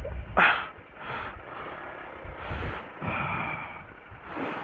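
A person breathing heavily close to a helmet-mounted microphone: about five short puffs of breath spread over a few seconds, over a faint low rumble.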